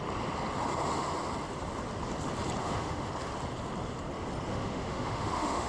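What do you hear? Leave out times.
Sea surf washing against a rock ledge: a steady wash of water with several louder surges as waves break.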